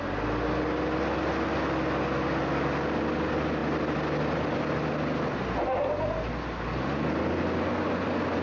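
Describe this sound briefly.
Heavy diesel farm machinery, a forage harvester and a tractor with a silage trailer, running loudly with the engine pitch rising and falling several times as they rev up and down.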